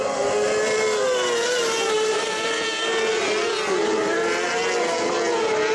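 Several kartcross buggies' motorcycle engines revving hard together as the pack races through a dirt corner. The engine notes overlap and waver up and down in pitch, one dipping briefly about three and a half seconds in.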